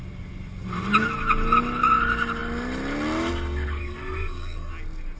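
A Seven-style open-wheeled roadster launches off the start line with a tire squeal. Its engine climbs in pitch through the revs for about three seconds, then drops away near the end. Under it, the waiting car idles with a low rumble.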